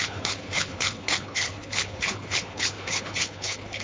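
Fish scaler scraping the scales off a large whole fish in quick, even strokes, about three rasps a second.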